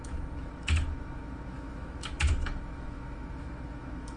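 A few separate keystrokes on a computer keyboard, the two loudest about a second in and about two and a half seconds in, over a faint steady hum.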